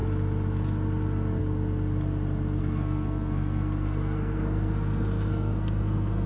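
Two-stroke personal watercraft engine running at a steady speed, its pitch holding nearly constant.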